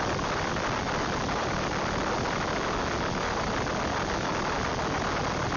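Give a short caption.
Cessna 172's piston engine and propeller running steadily in flight, heard from inside the cabin as a loud, unbroken drone.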